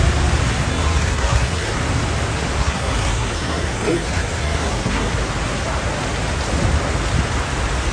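Steady rain falling, an even hiss with no breaks, with a faint short chirp about halfway through.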